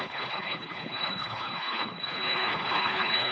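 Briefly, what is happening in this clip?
Boeing 747-400's four General Electric CF6-80 turbofans running at taxi power: a steady high fan whine over a continuous rumble.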